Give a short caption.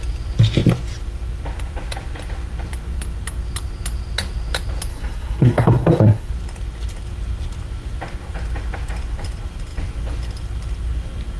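Small hammer tapping on a Briggs & Stratton lawn mower carburetor during reassembly.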